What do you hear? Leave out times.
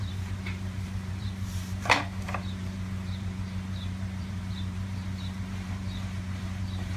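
A few knocks and clunks as a circular saw blade and a wooden sharpening jig are handled and set in place.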